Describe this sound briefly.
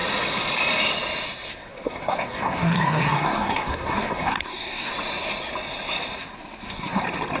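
Scuba diver breathing through a regulator underwater: a hissing breath drawn in and a rush of bubbles breathed out, repeating in a slow, uneven cycle with short lulls. A few sharp clicks stand out.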